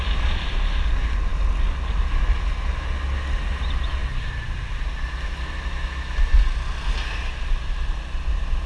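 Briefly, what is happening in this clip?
Wind buffeting the microphone of a camera on a moving motorbike, a heavy steady rumble, with the motorbike's engine running underneath and its pitch rising and falling a couple of times.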